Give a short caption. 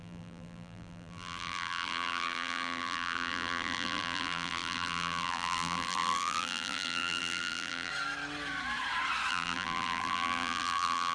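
Pickup truck doing burnouts and donuts.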